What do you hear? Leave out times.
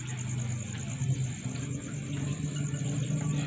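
Night-time insect chorus: a steady high-pitched trill of crickets.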